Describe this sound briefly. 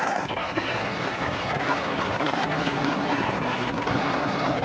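Loud, steady street traffic noise, with vehicle engines running close by.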